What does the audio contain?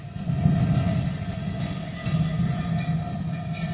Heavy stone door opens 2
Push aside the heavy stone slab to discover the treasure room beyond. Or slide aside the lid on a heavy sarcophagus. Whatever it is, a heavy stone door slowly slides open.